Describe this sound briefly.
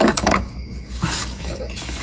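A rubber lower radiator hose being twisted and worked off its plastic push-on fitting by hand: irregular clicks, creaks and rubbing.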